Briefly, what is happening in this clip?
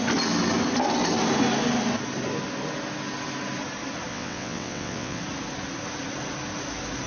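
Steady workshop machinery noise.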